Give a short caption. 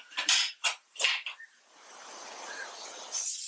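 A stovetop pressure cooker's metal lid being fitted and locked.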